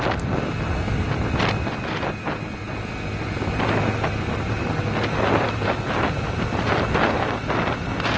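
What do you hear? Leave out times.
A Yamaha motorcycle's engine running at a steady cruise, with wind buffeting on the microphone.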